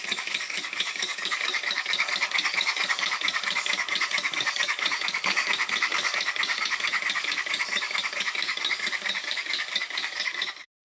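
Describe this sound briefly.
Small spirit-fired model beam steam engine with a brass boiler running fast.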